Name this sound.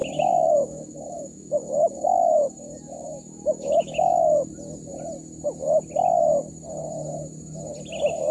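dove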